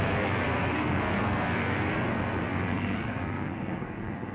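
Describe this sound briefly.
A Bristol Blenheim bomber's twin Bristol Mercury radial engines running as it passes low overhead, the pitch dropping as it goes by.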